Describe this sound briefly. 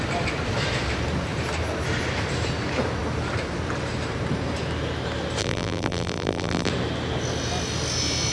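Construction-site sound.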